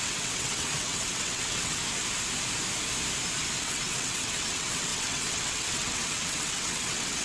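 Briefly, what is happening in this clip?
Steady rushing noise of shelled corn pouring from a hopper-bottom grain trailer through the dump-pit grate.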